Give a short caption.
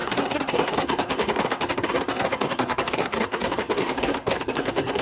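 Two players hammering the plastic buttons of a Hasbro Pie Face Showdown game as fast as they can: a dense, fast rattle of clicks.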